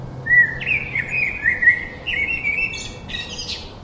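House sparrows chirping: a quick run of short chirps starts about half a second in, rises a little in pitch and stops shortly before the end.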